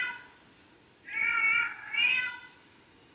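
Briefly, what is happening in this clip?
A cat screaming, played through a television's speakers: a few short meowing calls.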